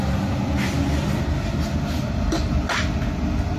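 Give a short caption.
Steady low hum in the room.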